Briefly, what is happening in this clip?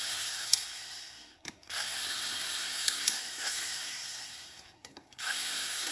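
Cordless drill running a socket to back fasteners out of a go-kart front hub.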